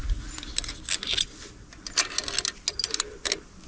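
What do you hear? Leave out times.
Via ferrata lanyard carabiners (Edelrid Cable Kit Lite) clinking and scraping against the steel cable and rock as the climber moves along.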